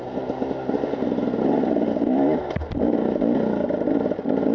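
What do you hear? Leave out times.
Two-stroke enduro motorcycle engine, a Husqvarna TE 300, heard from the rider's helmet, revving up and down again and again as the throttle is worked over a rocky trail, with a few sharp knocks and clatter from the bike.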